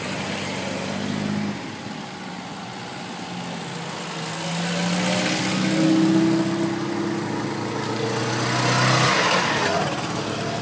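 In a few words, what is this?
car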